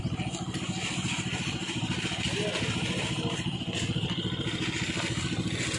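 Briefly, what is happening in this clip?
A small engine idling steadily with an even, rapid pulse.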